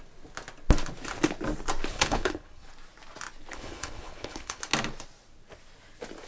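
Deflated Intex Classic Downy air bed, flocked vinyl, rustling and crinkling as it is unfolded and spread flat by hand, with one sharp knock about half a second in.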